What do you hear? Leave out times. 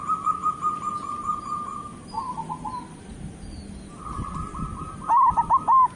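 Zebra dove (perkutut) cooing.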